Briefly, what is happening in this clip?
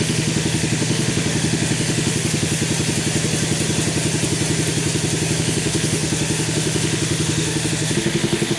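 Band sawmill running steadily as its blade cuts lengthwise through a teak log: a constant machine drone with a fast, even pulse from the mill's drive.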